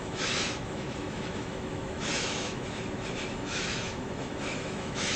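A person's short, noisy breaths, five of them about a second and a half apart, over a faint steady room hum.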